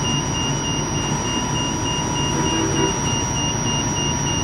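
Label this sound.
light rail train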